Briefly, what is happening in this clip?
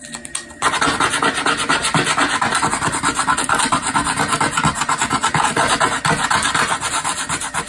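Rapid scratching and rubbing strokes of a small pad scrubbing a blue coating off a printed picture board, in long bursts with short pauses, and the plastic sheet underneath crinkling now and then.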